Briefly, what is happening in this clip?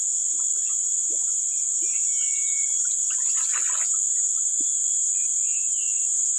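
Steady high-pitched insect drone, with short faint bird chirps scattered through it.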